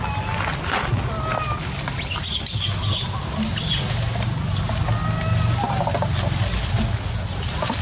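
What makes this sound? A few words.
animal calls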